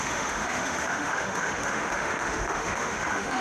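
Audience applauding: many people clapping at once, steady and continuous.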